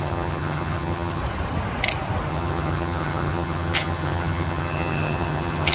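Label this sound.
footsteps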